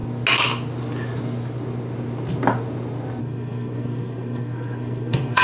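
Metal hand tools clinking on a workbench as they are picked up and set down: a sharp clink about half a second in, a faint knock near the middle and two more clinks near the end, the last ringing briefly, over a steady low hum.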